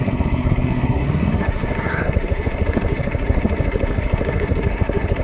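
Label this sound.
boat engine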